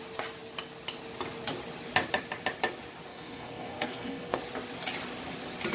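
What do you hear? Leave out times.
Ground pork sizzling as it fries in a stainless steel frying pan, with a spatula scraping and clicking against the pan in short bursts of stirring.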